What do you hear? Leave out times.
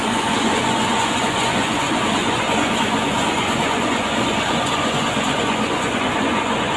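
Small maize thresher running steadily while shelling corn cobs: a loud, even mechanical din with a faint steady whine through it.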